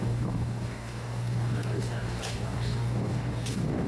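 Wind noise on the microphone over a steady low hum, with a few faint clicks.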